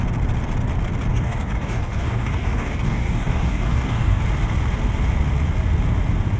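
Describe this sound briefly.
Steady low rumble of city traffic, with faint crackling from a burning senko hanabi, a Japanese handheld sparkler.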